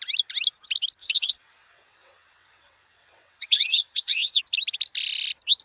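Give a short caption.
European goldfinch singing.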